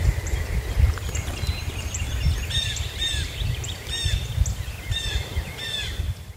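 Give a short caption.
Small songbirds chirping and singing in the woods, many short high notes and quick falling whistles, over a low rumble on the microphone.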